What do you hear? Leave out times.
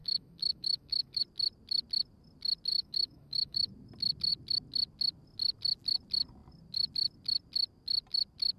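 Male European field cricket chirping at its burrow.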